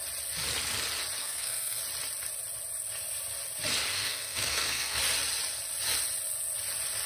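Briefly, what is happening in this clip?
Flour-coated Black Sea gobies frying in hot oil in a skillet: a steady sizzle with many small crackling pops.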